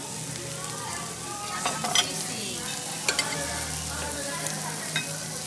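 Knife and fork cutting through the crackly fried skin of crispy pata, with several sharp clicks of metal cutlery against a ceramic plate, over a steady crackling hiss and a low hum.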